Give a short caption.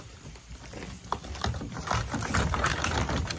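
Gravel crunching under the small wheels of a milk-crate kayak cart as it rolls over a gravel driveway, with the footsteps of the person pulling it: a dense, irregular crackle of small clicks over a low rumble.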